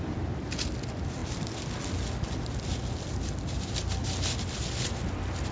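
Dry grass rustling and crackling as a raccoon dog forages through it with its nose down, in scattered crisp clicks that are busiest between about three and a half and five seconds in, over a low steady rumble.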